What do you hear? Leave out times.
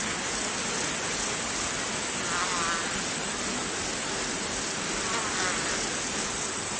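Chorus of crickets and other insects: a steady, dense high-pitched trilling that runs on without a break.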